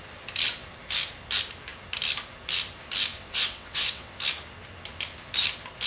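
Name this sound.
ratchet wrench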